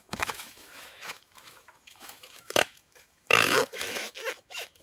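Dry leaves and bamboo twigs rustling and crackling in uneven bursts as a bamboo clump is handled, loudest in a crunching rustle about three seconds in.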